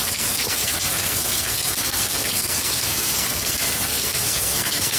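Steady rain falling, with many separate drops ticking close by over an even hiss.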